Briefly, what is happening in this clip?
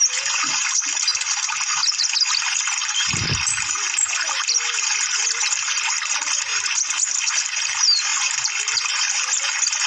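Steady rushing water with many quick, high bird chirps over it: a birdsong lure track played to set a caged konin singing.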